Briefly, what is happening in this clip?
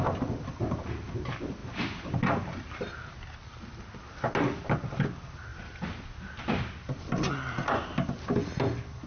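Irregular metal clanks, knocks and rattles from fuel-tank straps being unhooked and the fuel tank being worked loose onto a jack.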